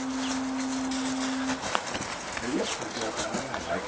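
Two dogs, one a Briard, playing in the snow and vocalizing in short, wavering sounds from about two and a half seconds in. A steady hum runs for the first two seconds and then stops.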